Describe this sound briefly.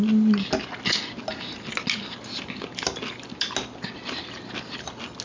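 Close-miked eating sounds: chewing, lip smacks and small scattered clicks.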